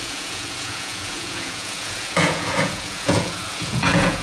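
Rice-batter achappam (rose cookie) deep-frying in hot oil, a steady sizzle. From about halfway, three louder, sharper knocks or clatters sound over it.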